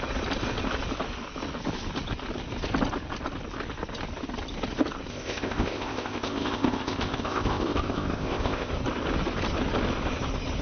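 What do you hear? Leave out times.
Mountain bike riding a rough trail: steady wind rush on the camera microphone, with frequent knocks and rattles from the bike jolting over the ground.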